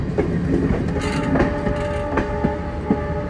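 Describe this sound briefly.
Passenger train coaches running on the track: a steady rumble with repeated clickety-clack of the wheels over rail joints.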